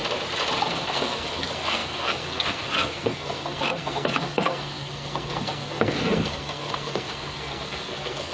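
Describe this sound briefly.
Sharp knife blade scraping the green skin off a freshly cut bamboo culm in quick, repeated strokes.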